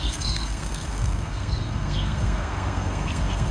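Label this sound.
chicken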